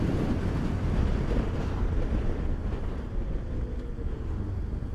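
Steady wind rush buffeting the microphone of a camera mounted on a moving Suzuki V-Strom 650. The motorcycle's V-twin engine runs underneath the wind.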